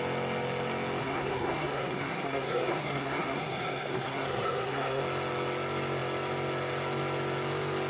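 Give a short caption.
Mega mud truck's engine running loud at steady revs under load as it churns its big tractor tyres through deep mud.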